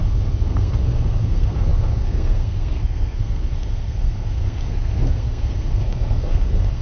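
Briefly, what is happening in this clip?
Car driving along an unpaved gravel road: a steady low rumble of engine and tyres on the loose surface, with a few faint ticks.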